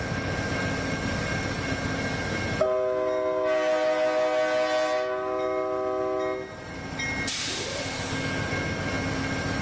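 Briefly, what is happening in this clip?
Amtrak GE P40DC diesel locomotive standing with its engine running, a steady hum with fixed whining tones.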